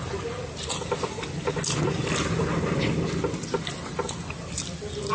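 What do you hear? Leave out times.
Close-miked eating sounds: instant ramen noodles being chewed and slurped, with many small wet mouth clicks and smacks.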